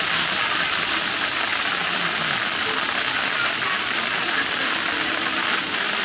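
A steady rushing hiss of running water, with faint voices underneath.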